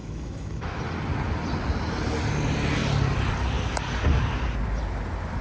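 Street traffic outside: a passing car's rumble swells and fades, with a sharp click and a thump around four seconds in.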